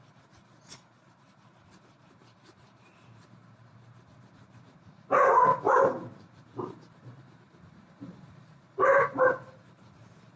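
A dog barking: a quick double bark about five seconds in and another about eight and a half seconds in, with a couple of fainter single barks between.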